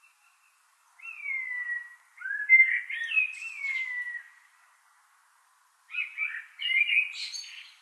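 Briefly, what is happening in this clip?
A songbird singing.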